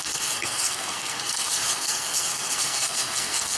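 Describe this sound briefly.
Plastic-gloved hands rubbing and squishing hair dye through wet hair, a dense fine crackling rustle that goes on throughout.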